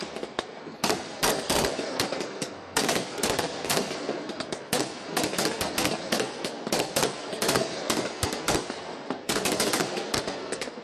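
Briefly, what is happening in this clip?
Fireworks going off in quick succession, a dense mix of bangs and crackling.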